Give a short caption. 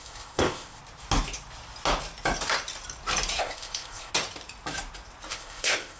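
Irregular knocks and clinks of broken concrete block pieces being pulled out of a wall opening and dropped.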